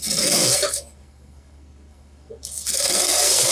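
Industrial sewing machine running in two short bursts of about a second each, stitching a suit jacket's sleeve into the armhole.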